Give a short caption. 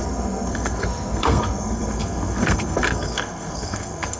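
Footsteps going down wooden-deck stairs: a few irregular knocks and clicks.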